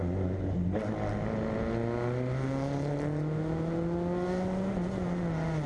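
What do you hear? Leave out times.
Peugeot 106 Maxi Kit Car's four-cylinder rally engine heard on board, revving up and falling back again and again as the car accelerates, shifts and slows through the course. Its pitch climbs in long sweeps and drops sharply at the shifts.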